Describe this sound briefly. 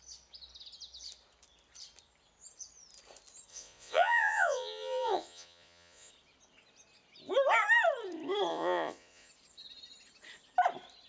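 Alaskan Malamute puppy vocalizing.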